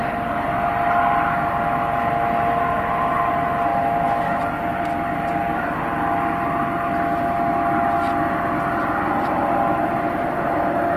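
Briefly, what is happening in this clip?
Rescue helicopter's turbine engines and rotor running steadily, a steady whine over a rushing hiss.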